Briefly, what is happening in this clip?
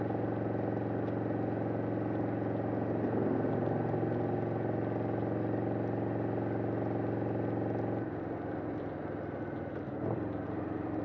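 1991 Harley-Davidson Sportster XL883's air-cooled V-twin engine running steadily at freeway cruising speed, with wind rushing over the microphone.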